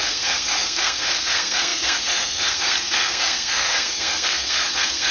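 Airbrush spraying bright silver paint onto an alloy wheel: a steady hiss of compressed air pulsing about three or four times a second.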